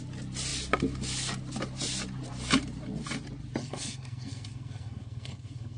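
Short bundled hand broom sweeping bare dirt in quick swishing strokes, brisk at first, then slower and fainter toward the end, with a couple of sharp clicks along the way. A steady low hum runs underneath.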